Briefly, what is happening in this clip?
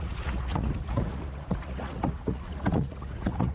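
Boat on open water: a steady low rumble with wind buffeting the microphone and frequent irregular short knocks and splashes.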